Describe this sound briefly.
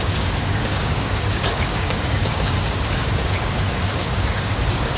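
Steady rain falling on leaves, with individual drops ticking sharply here and there.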